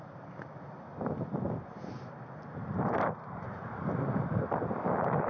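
Wind and handling noise on a body-worn camera's microphone: rustling, bumping and rubbing as the camera moves against the wearer's clothing, in irregular swells with a few sharp clicks. The loudest surge comes about two and a half seconds in.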